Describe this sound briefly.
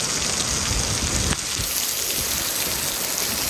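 Heavy rain pouring steadily.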